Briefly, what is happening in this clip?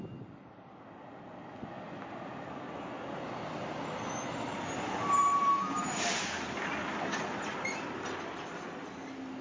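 Diesel garbage trucks driving slowly past, engines running with a rumble that swells as one passes close. Its engine note rises and falls as it goes by. Brakes squeal several times, and there are short air-brake hisses.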